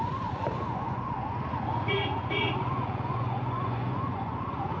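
Emergency vehicle siren giving a steady rising-and-falling wail, a little under twice a second, over a low engine hum. Two short horn beeps come about two seconds in.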